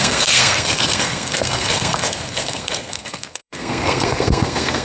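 Burning lumps of charcoal being pushed and spread along a brick trench grill with a metal rod: light scraping, crackling and clinking of the coals. The sound breaks off for a moment about three and a half seconds in, then the crackling goes on.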